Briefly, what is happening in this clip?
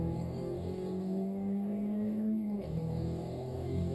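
Peugeot 207 race car's engine heard from inside the cabin, pulling hard through the gears. Its revs climb and sink.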